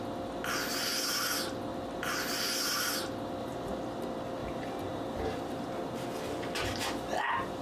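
A person hissing air through clenched teeth three times, about a second each, in disgust at a bad taste. A click and a short mouth sound follow near the end.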